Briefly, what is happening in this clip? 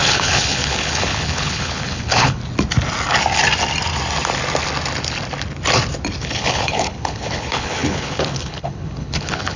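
Clear glue slime with foam beads in it being worked, giving irregular crackling, popping and tearing sounds with many sharp clicks. The slime is heavily overactivated, so it tears rather than stretches.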